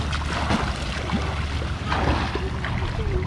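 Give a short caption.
Splashing water from a swimmer's overarm strokes and kicks, a steady wash in a swimming pool.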